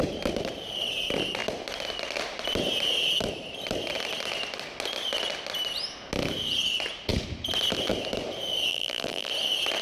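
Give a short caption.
Aerial fireworks going off in a dense barrage.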